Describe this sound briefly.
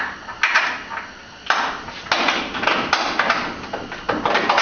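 Irregular metallic clanks and knocks with stretches of scraping as a GM stock lower control arm with its bushings is worked by hand into the chassis mounting horns, a tight fit.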